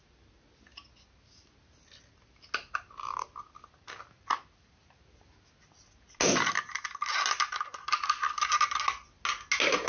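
A few light clicks of small plastic cases being opened, then, about six seconds in, a dense rattling and clinking of small plastic add-ins like sequins being shaken out onto a glass bowl, with a ringing note. A second, shorter burst comes near the end.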